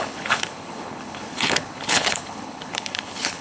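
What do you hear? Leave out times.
Glossy stickers being peeled off a sticker sheet and handled, with irregular crinkles and sharp crackles of the stiff paper throughout.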